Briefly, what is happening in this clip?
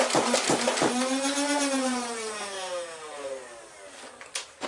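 Nerf N-Strike Elite Infinus flywheel blaster firing full auto.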